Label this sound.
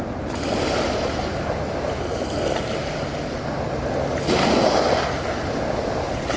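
waves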